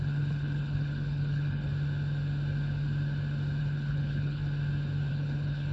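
Steady mechanical hum: a constant low drone with a fainter higher tone over a soft hiss, unchanging throughout, with no distinct chewing or crunching standing out.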